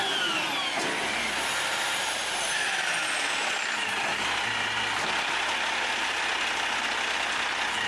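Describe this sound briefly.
A 2005 Peterbilt 320 garbage truck with an Amrep front-loader body, its diesel engine held at high revs to drive the hydraulics while the front arms lift a bin over the cab, with a steady high whine over the engine.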